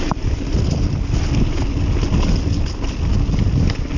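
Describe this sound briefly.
Wind buffeting the action camera's microphone during a fast mountain bike descent: a loud low rumble, with the tyres rolling over dirt and stones and short rattles and clicks from the bike.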